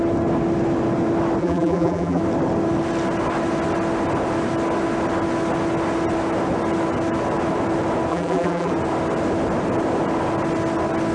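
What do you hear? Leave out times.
Electric motor and propeller of a homemade radio-controlled airplane running at a constant speed.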